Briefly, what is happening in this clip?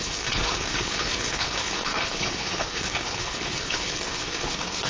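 Irregular clicks and crackles of wires and terminals being unplugged and connected at a small one-valve radio, over a steady low hum.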